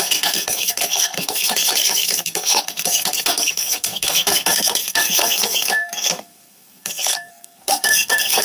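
Mixing utensil stirring glue and shaving foam in a glass bowl: quick, continuous clinking and scraping against the glass, with a short pause about six and a half seconds in.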